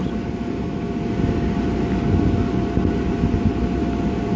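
A steady mechanical drone with a constant whine running through it, and a brief knock about three seconds in.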